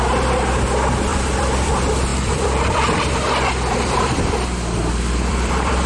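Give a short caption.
2005 Jeep Cherokee KJ's 3.7 V6 engine pulling under load up a snowy hill in rear-wheel drive, first heard muffled inside the cabin.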